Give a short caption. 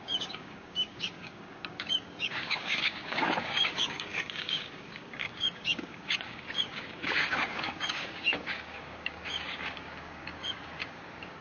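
Scattered light metal clicks and taps as a screwdriver works around the floating seal ring seated in an excavator final drive housing.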